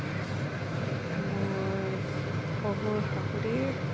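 A steady low machine hum, with faint voices in the background near the end.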